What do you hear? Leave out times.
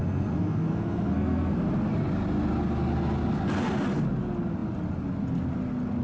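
A 2005 Isuzu Erga city bus's diesel engine, heard from inside the cabin.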